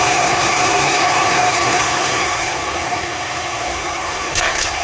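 Electric mixer whipping heavy cream with powdered sugar and vanilla into a stiff whipped-cream frosting, a steady whir. A few sharp knocks come near the end.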